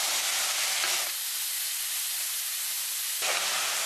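Green peas, soya chunks and onion-tomato masala sautéing in oil in an aluminium pressure cooker while being stirred with a steel ladle: a steady sizzling hiss. The deeper part of the sizzle drops away for about two seconds in the middle.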